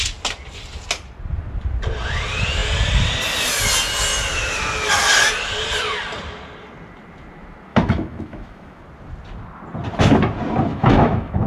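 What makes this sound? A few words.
drill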